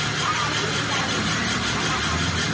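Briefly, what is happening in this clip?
A motor running steadily.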